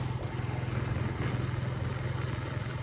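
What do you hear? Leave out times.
Motorcycle engine running steadily while the bike is ridden along a road, with wind rushing past.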